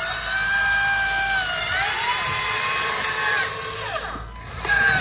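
Radio-controlled model excavator's motors whining as it works the arm and lowers the bucket into the trench, the pitch rising, holding and falling with each movement. Voices start near the end.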